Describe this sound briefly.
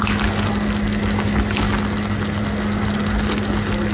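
A pan of okra soup simmering on the stove: a steady faint bubbling over a low steady hum, with a few light clicks of a spatula against the pan.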